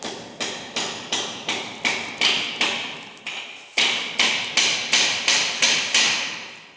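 Rapid, evenly spaced sharp knocks like hammer blows, about three a second, each with a short ring. They pause briefly a little past the midpoint, come back louder, then die away near the end.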